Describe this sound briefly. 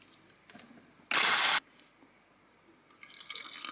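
Philips PowerChop 800 W blender chopping onion, garlic, ginger and candlenuts into a paste.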